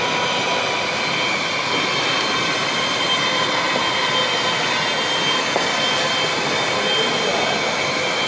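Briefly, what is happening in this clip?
Steady mechanical whoosh and hum of the ventilation and building machinery in a large, hard-walled station hall, with a few faint steady tones running through it.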